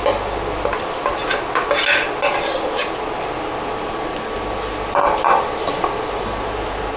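A steel bowl and a metal spoon clink and scrape against a nonstick tawa while besan batter is poured and spread. The sharp clinks come in a run, loudest about two seconds in, with a close pair a little past five seconds.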